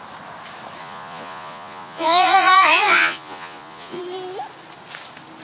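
Toddler's vocal sound: one loud, wavering, drawn-out cry about two seconds in, then a shorter, softer one that rises in pitch at its end.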